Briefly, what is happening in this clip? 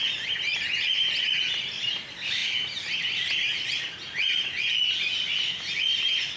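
A large aviary flock of cockatiels and other small parrots chirping and chattering continuously in a dense, high-pitched mass of calls.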